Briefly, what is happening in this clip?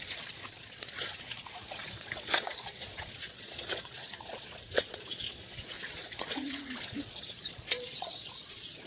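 Water splashing and trickling as a bamboo-framed hand net is worked through a pond choked with water hyacinth. Scattered small clicks and crackles run through it.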